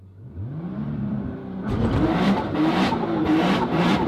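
Nissan GT-R's twin-turbo V6 revving up from idle, rising in pitch from about half a second in, jumping much louder about two seconds in and then holding high revs with a slightly wavering note: the engine being brought up to launch-control rpm before a standing launch.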